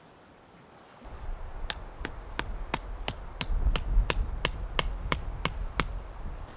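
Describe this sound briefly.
Stake being hammered into the ground to peg down a canvas lavvu.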